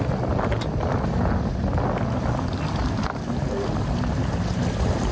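Wind buffeting the microphone, a steady low rushing noise.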